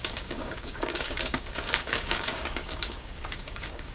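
Zip-top plastic bag of soft plastic lures being pinched shut along its zipper seal: a run of small clicks with plastic crinkling, the seal slow to take.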